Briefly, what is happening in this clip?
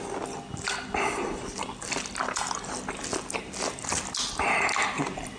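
Close-miked chewing of a mouthful of pork and rice, with irregular wet smacks and sharp mouth clicks. Fingers work the rice and curry on the plate in between.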